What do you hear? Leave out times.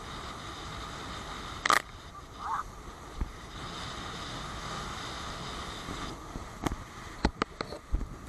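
Wind buffeting the camera microphone and water rushing past an inflatable banana boat towed at speed over a speedboat's wake, with irregular sharp knocks and slaps as the boat bounces and spray hits.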